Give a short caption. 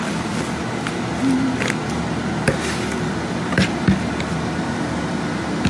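A utensil scraping and knocking against a bowl and a foil pie pan as a crumbly sugar-and-cornmeal mixture is dumped and spread into the pan.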